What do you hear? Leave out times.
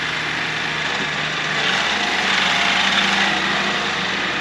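Kioti CK3510 SE compact tractor's three-cylinder diesel engine running, its pitch rising and falling as the tractor drives and works a root grapple loaded with logs.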